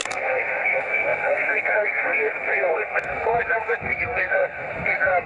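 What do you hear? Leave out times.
A station's voice received on 2 m SSB through a Yaesu FT-817ND's speaker: narrow, tinny speech over steady band hiss.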